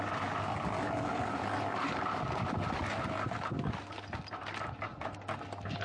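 Electric cement mixer running with a steady hum and whine as its tilted drum turns, while wet concrete slops out of the drum into a plastic bucket with irregular wet thuds and knocks, heaviest about two and a half to three and a half seconds in.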